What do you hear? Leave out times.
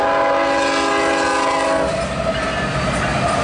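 A CSX freight locomotive's multi-chime air horn sounds three blasts, long, shorter, long, for the grade crossing.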